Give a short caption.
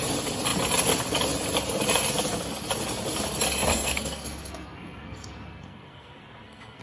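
Vacuum cleaner running with a steady hiss as its metal wand sucks debris off the metal floor of a Lancaster bomber's rear gun turret, with a few sharp clicks of grit going up the nozzle.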